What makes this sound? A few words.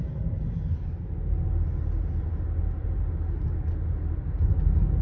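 car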